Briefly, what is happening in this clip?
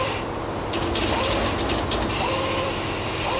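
Processing-plant machinery running steadily with a low hum.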